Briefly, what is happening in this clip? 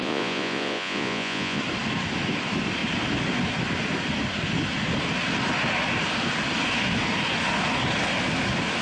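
Airbus A220-300's Pratt & Whitney PW1500G geared turbofan engines running at low taxi thrust as the airliner taxis past.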